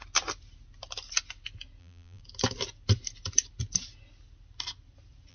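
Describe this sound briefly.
Scattered small clicks and taps of a metal swivel keychain clasp being handled on a wooden tabletop, in two brief clusters.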